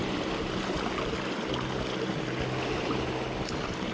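Sea water washing and lapping against shoreline rocks, a steady wash of sound with a faint low hum underneath. A single sharp click comes about three-quarters of the way through.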